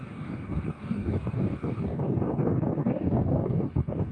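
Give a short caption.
Heavy hydraulic excavator engines running steadily during a lift.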